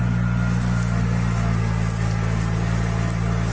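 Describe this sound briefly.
Kubota 2741 tractor's diesel engine running steadily under load as it pulls a disc ridger earthing up moist soil, holding its speed without bogging down, with the rough scraping of the discs through the soil over it.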